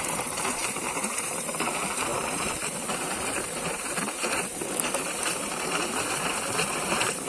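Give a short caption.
An old air compressor running steadily, with a dense crackling rattle of air sputtering from the open end of a black polyethylene hose that is air-lifting a well. Only a little water is coming out, which the operator puts down to a weak compressor or a hose that has not gone deep enough.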